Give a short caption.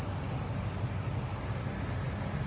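Cabin running noise of an MTR East Rail line R-Train electric multiple unit in motion: a steady low rumble of wheels on rail and traction equipment.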